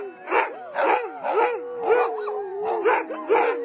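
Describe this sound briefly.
Huskies howling together, several long gliding howls overlapping at different pitches.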